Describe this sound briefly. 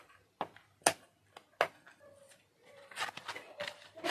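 A cardboard cookie box being opened by hand.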